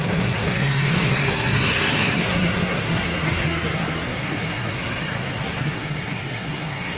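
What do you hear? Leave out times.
Road traffic passing close by: motorcycles, cars and trucks driving past one after another.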